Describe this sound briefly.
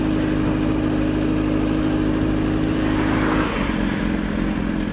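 Litre-class sport motorcycle engine running at steady cruising revs under way.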